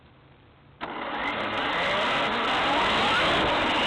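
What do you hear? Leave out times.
A few sharp clicks and knocks.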